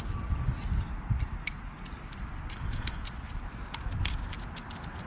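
Scattered small clicks and rubbing from nitrile-gloved hands seating a rubber O-ring in the groove of an aluminium oil filter housing, over a steady low rumble.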